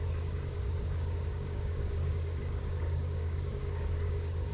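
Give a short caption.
A steady low hum, with a few faint steady tones above it.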